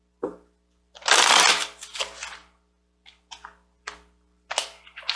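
A deck of tarot cards being handled and shuffled by hand: scattered soft clicks, then one louder rush of cards riffling together about a second in, and a few light taps after it.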